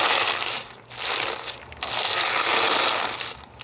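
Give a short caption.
Crunchy lava rock slime with a clear base squeezed and kneaded by hand.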